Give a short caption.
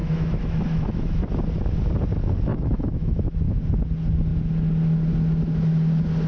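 Outboard motor driving a fishing boat at speed: a steady engine drone over wind on the microphone and water rushing in the wake.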